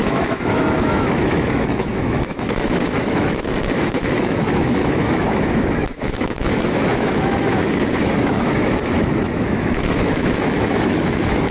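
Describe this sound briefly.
Fireworks going off in a dense, unbroken barrage: many overlapping bangs and crackles, loud throughout.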